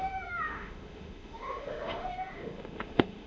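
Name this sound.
animal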